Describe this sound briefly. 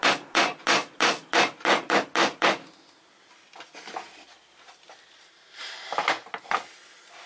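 Small hammer tapping a nail through a wooden disc into a wooden board.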